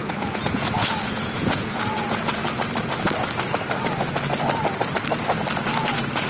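Knife blade scraping scales off a bass, an irregular run of small sharp clicks and scrapes, with faint short chirps repeating behind it.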